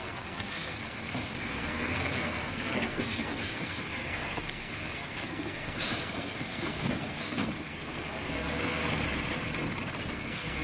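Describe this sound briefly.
Heavy truck's diesel engine running at low speed, heard from inside the cab as it crawls over a rough dirt road, with cab rattles and several brief hisses.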